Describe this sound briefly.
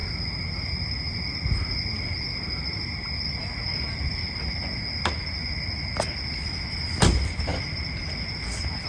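Crickets trilling steadily in two high continuous tones over a low background rumble.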